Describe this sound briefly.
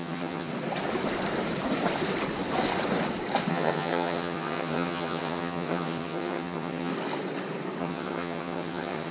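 Sea surf washing onto the shore, with wind on the microphone, a steady wash of noise broken by a few sharp clicks.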